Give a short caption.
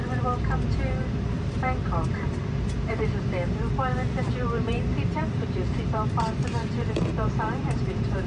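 Steady low rumble of an Airbus A330 cabin on the ground after landing, with a cabin PA announcement in a language other than English running over it.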